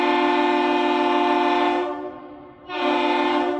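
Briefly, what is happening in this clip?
Deep horn sounding the captain's salute.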